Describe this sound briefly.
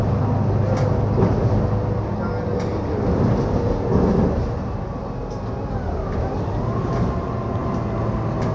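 Steady low engine drone and cabin rumble inside a double-decker city bus, with faint voices now and then.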